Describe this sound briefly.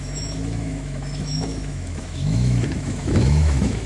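A Jeep Wrangler TJ engine revving up and down under load as it tows a stalled GMC truck on a strap over a rocky trail, while the towed truck's body clatters and knocks over the rocks.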